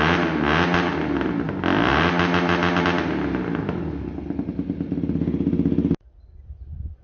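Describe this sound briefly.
125cc motorcycle engine blipped repeatedly from idle through a newly fitted aftermarket exhaust, the revs rising and falling.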